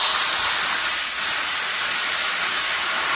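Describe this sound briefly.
Philips electric pressure cooker venting steam through its pressure-release valve to let out the remaining pressure after cooking.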